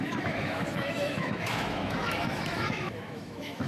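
Basketballs being dribbled on a hard gym floor: several balls bouncing at once in irregular, overlapping thuds, ringing in a large hall, under children's and adults' chatter.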